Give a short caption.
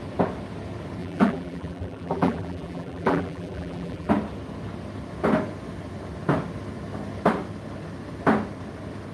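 Indesit IDC8T3 condenser tumble dryer running mid-cycle.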